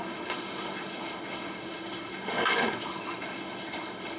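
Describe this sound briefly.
Seared steak being set with tongs into a glass baking dish of raw carrots and potatoes: a faint steady kitchen hum.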